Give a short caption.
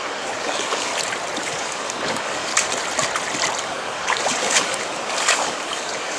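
River water flowing steadily past the bank.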